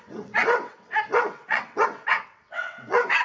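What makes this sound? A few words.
dog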